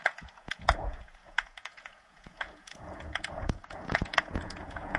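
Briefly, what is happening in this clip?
Water sloshing against an underwater camera, with frequent sharp knocks and bumps on its housing.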